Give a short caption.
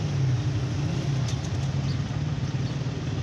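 A steady outdoor background of engine hum and voices.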